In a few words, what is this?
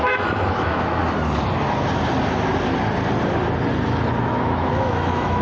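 traffic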